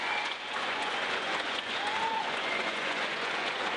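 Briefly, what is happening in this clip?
Crowd applauding steadily, with a few short cheers rising above the clapping.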